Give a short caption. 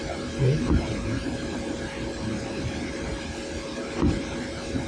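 Steady whir of a grandMA1 lighting console's cooling fans, with two sharp taps of a finger on its touchscreen.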